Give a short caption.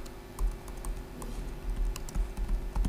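Typing on a laptop keyboard: irregular, quick keystroke clicks, over a faint steady hum.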